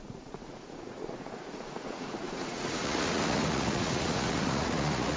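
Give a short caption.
Sea waves surging onto the shore.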